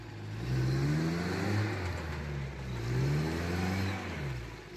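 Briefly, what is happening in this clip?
UAZ van's engine revving up and down over and over as the van, stuck in mud, tries to pull itself free with its wheels churning.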